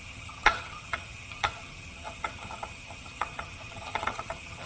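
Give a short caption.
Ratchet wrench clicking in short, irregular runs as a starter mounting bolt is run in, over a steady low background hum.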